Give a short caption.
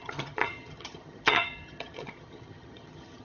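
Irregular knocks and clinks of a utensil against a black cast iron pot as sliced onion and kimchi go in, some with a short metallic ring.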